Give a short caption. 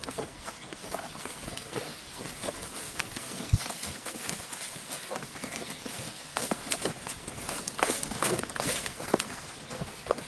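Footsteps of people walking through tall dry grass and brush, with a steady crackle and rustle of stalks underfoot and against clothing.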